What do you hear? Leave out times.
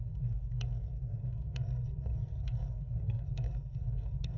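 Wind buffeting and road rumble on a road bike's handlebar-mounted action camera while riding: a steady low rumble with frequent small clicks and rattles from the mount.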